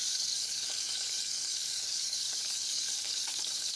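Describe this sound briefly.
Melted butter frying with a steady sizzle in a stainless saucepan as oyster juice is strained into it through a small sieve.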